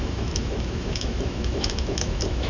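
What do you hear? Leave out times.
Light, irregular ticks and clicks of a hobby knife blade picking at wax paper, prying a freshly glued miniature rope bridge loose, over a steady low hum.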